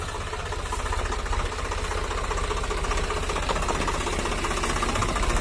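Swaraj 744 FE tractor's three-cylinder diesel engine running with a steady low pulse, growing louder toward the end.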